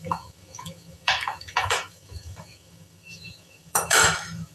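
A spoon working thick semolina-and-curd batter in a glass bowl: a few short, soft scrapes, then a louder brief scrape or knock about four seconds in.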